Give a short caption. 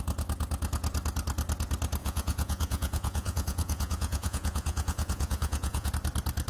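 1954 John Deere 40's two-cylinder engine starting from cold.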